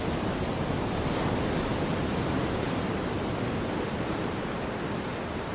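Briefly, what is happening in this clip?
Running water from a stream, a steady unbroken rush.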